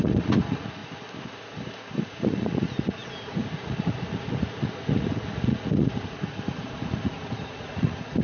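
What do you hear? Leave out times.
Wind buffeting the microphone in irregular low rumbling gusts.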